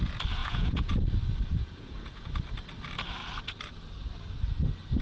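Wind rumbling on the microphone, with two short bursts of rustling and scraping, about half a second in and again about three seconds in, as a herring gull and a lesser black-backed gull grapple beak to beak on a slate roof.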